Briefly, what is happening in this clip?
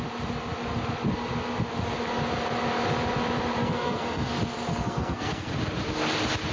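Motorboat running at speed, heard from on board: wind buffeting the microphone and water rushing past the hull, over the steady drone of twin 4.3-litre V6 petrol engines.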